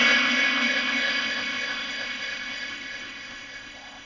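The echo tail of a Quran reciter's last sung note through a public-address system with an echo effect, fading away over about three seconds.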